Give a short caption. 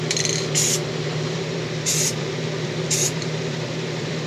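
Aerosol spray-paint can hissing in many short bursts.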